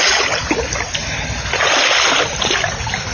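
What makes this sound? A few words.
wading footsteps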